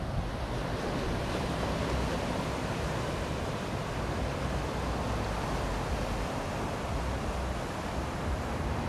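Ocean surf breaking and washing over shoreline rocks, a steady rushing wash, with wind rumbling on the microphone.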